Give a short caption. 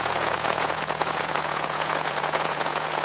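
Steady rain falling on a camping tarp overhead: a dense, even run of small drop hits.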